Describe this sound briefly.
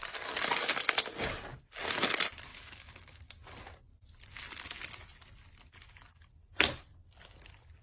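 Foam-bead slime (floam) being stretched and squeezed by hand, crackling and crunching as the beads rub and the slime tears.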